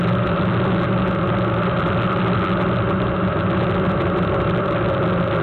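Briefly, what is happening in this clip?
Suzuki GSX750F motorcycle's inline-four engine running under way at a steady pitch, with no change in revs.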